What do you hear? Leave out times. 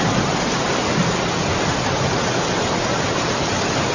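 Steady rain falling, an even hiss.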